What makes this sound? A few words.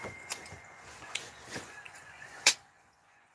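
chime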